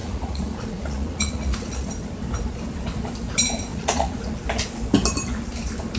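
Pembroke Welsh Corgi puppy eating dry kibble from a metal bowl: scattered clicks and clinks as the kibble and bowl knock together, some with a short metallic ring, loudest about four and a half seconds in. A steady low hum runs underneath.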